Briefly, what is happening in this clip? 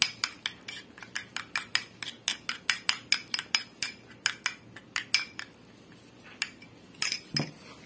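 Metal spoon clinking and scraping against ceramic while stirring melted butter and minced garlic in a small ceramic bowl. A few scrapes come first as garlic is scraped off a ceramic dish.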